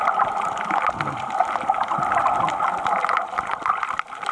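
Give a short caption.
Water heard underwater through the camera: a steady, muffled gurgling rush with many small clicks scattered through it.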